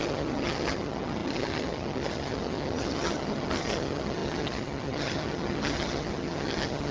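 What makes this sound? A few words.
footsteps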